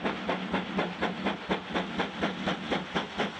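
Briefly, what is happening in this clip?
GWR 0-6-0 pannier tank locomotive 1501 hauling a goods train under steam.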